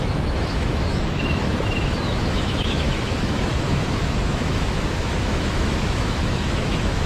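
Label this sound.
rushing water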